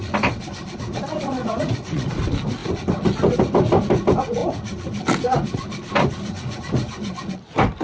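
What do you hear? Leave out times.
Red PVC electrical conduit being worked by gloved hands on a concrete floor: the pipe rubs and scrapes, with scattered clicks and knocks.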